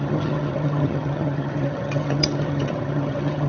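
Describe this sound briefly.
Steady hiss of a tabletop yakiniku grill cooking a slice of wagyu on its wire mesh.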